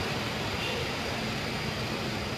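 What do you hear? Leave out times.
Train of vintage passenger coaches hauled by a steam locomotive rolling past slowly as it arrives at its terminus, the wheels rumbling on the rails.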